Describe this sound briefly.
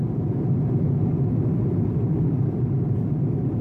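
Steady cabin noise of a jet airliner in cruise, heard from a window seat: the low, even rumble of the engines and the airflow past the fuselage.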